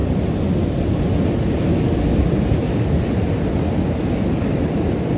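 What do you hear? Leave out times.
Ocean surf breaking and washing over a rock shelf, a steady rushing noise, with wind rumbling on the microphone.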